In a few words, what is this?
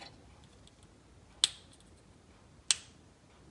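caliper guide pin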